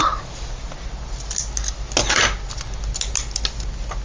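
A retractable gel pen being picked up and handled on a desk: a few sharp plastic clicks, the strongest a quick double click about two seconds in and another near the end.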